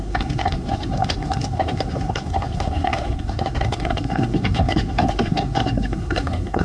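Wooden stir stick scraping and clicking against the sides of a plastic cup while mixing epoxy resin with glitter: a faint, rapid run of small ticks and scrapes.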